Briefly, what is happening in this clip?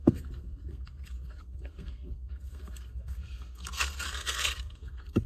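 People chewing and crunching on nori-wrapped rice balls and sushi, with a few short clicks and brief rustles.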